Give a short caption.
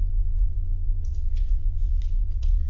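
A steady low hum with a stack of even overtones, and a few faint clicks scattered through it.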